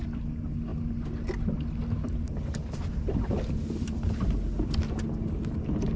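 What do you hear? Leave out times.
Steady low hum of a bass boat's bow-mounted electric trolling motor, under wind on the microphone and water against the hull. A few light clicks and knocks as the angler walks forward across the deck.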